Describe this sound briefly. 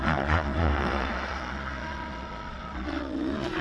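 ALZRC N-Fury T7 electric 3D RC helicopter flying aerobatics: the rotor and brushless motor sound rises and falls in pitch as it manoeuvres.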